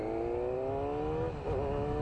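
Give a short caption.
Kawasaki Ninja ZX-6R's inline-four engine accelerating through the gears.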